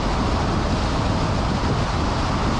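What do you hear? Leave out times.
Steady road and wind noise of a car driving, heard from a dash cam.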